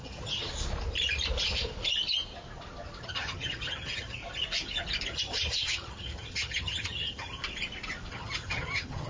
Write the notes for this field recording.
little zoo's inhabitants, parrots